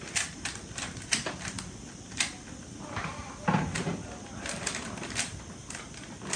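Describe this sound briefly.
Black plastic 3x3 Rubik's Cube being turned at speed in the hands: faint, irregular clicking of the layers snapping round, coming in quick runs with short pauses between them.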